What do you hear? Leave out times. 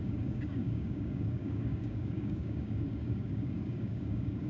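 Steady low rumble of a Boeing 737-800's CFM56-7B turbofan engines and airflow, heard inside the passenger cabin beside the wing.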